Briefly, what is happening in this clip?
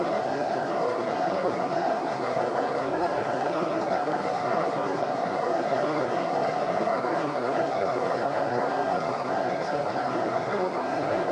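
Milling machine spindle running steadily while its bit drills out a broken exhaust manifold bolt in a Ford 460 cast-iron cylinder head, with a constant whine over the cutting noise.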